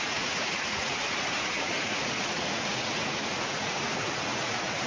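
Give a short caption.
Shallow stream water cascading over low rock steps close by, a steady, even rush of water.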